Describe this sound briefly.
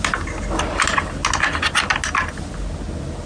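A diecast toy police van being handled: a string of sharp clicks and clacks as its plastic doors and parts are worked and it knocks against the box.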